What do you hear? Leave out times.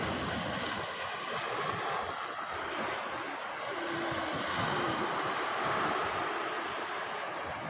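Ocean surf washing onto a sandy beach: a steady rush of small breaking waves that swells and eases gently.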